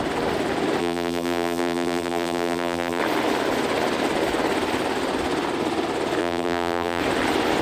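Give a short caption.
UH-60 Black Hawk helicopter hovering overhead during a rescue hoist pickup, a steady, loud rotor and turbine noise.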